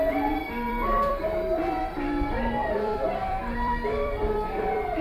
Beitou, Taipei City - Traditional Ceremony
Temple Traditional Ceremony, Zoom H4n+ Soundman OKM II
Taipei City, Taiwan, August 2013